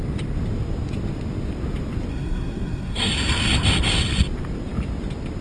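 A plastic water bottle crinkling as it is handled, a hissy crackle lasting just over a second about three and a half seconds in. Under it is the low, steady rumble of the Ford F-150's 4.2 V6 engine, heard from inside the cab.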